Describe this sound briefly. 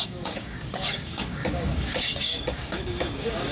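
A fish-cutting knife scraping and tapping on a wooden chopping block as a big shankara fish is cut into chunks: scattered sharp knocks.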